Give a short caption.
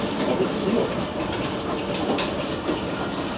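Steam engine of the steamboat St. Georg running steadily, a continuous mechanical noise with a few light clicks.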